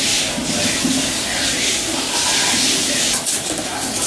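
A paper sleeve rubbing and sliding against a small metal tin as hands work it off, with one sharp click from the tin about three and a half seconds in.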